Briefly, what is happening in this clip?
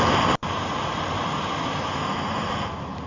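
A canister gas stove burner hissing steadily under a pot of water at a rolling boil.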